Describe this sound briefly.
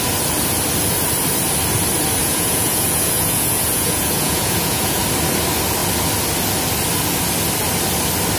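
Steady hissing machinery noise from a running industrial biscuit production line, with a faint steady hum underneath.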